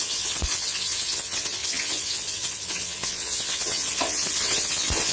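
Sliced onions and whole spices frying in hot oil in a metal pot: a steady sizzle, with a spoon stirring and knocking sharply against the pot a few times.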